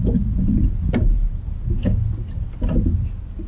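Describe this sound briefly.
A small boat on the water: wind buffeting and water lapping and knocking against the hull.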